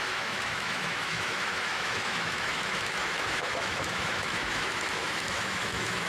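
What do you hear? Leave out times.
HO scale model freight train, hauled by a ScaleTrains Tier 4 GEVO locomotive, rolling past on the track: a steady rushing clatter of small metal wheels on the rails, peppered with little clicks.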